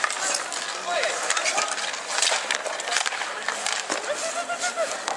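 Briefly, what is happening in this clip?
Inline hockey play: skate wheels rolling on the court surface, with sticks and puck clacking in many sharp knocks, and players and spectators calling out.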